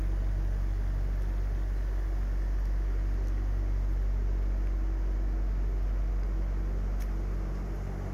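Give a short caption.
Refrigeration unit of a reefer semi-trailer running steadily, a low, even engine hum.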